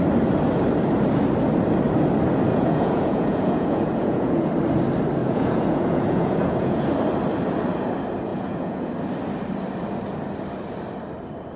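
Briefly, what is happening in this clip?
R68 New York City subway train pulling out of the station.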